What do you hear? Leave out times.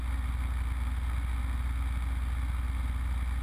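Yak-52's nine-cylinder Vedeneyev M-14P radial engine and propeller running steadily in flight, a deep, even drone heard inside the closed cockpit canopy.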